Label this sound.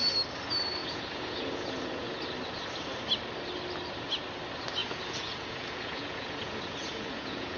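birds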